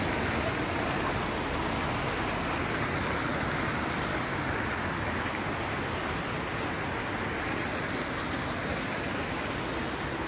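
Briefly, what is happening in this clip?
Steady rumble of street traffic and a tram pulling away into the distance, fading slowly, with wind buffeting the microphone.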